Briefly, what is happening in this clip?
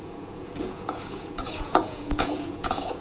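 A metal spoon stirring coriander seeds, cumin, urad dal and dried red chillies in a steel pan as they roast.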